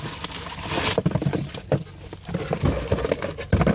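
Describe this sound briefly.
A cardboard box being opened and a new double-DIN car stereo in a plastic bag lifted out and handled: plastic and cardboard rustling with irregular knocks and taps.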